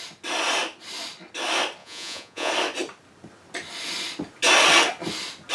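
A man blowing up a large latex balloon by mouth: a run of quick, hard breaths, drawing air in and puffing it into the balloon, about two a second, with a short pause a little past the middle.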